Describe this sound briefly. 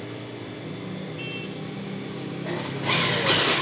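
Sewing machine stitching a strip of extra cloth onto the edge of chiffon fabric.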